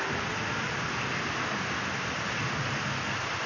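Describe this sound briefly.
Heavy rain pouring and floodwater rushing over a road, a loud steady hiss.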